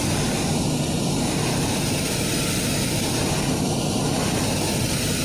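Steady hiss of test noise played through two studio monitor speakers and picked up by a single microphone moved between them. Its tone shifts slowly, with dips in the middle range twice, as comb-filtering notches move with the changing distances from the microphone to the two speakers.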